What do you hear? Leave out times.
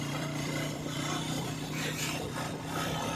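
Engine of the vehicle carrying the camera running at a steady cruise, a constant low hum with road and wind noise over it.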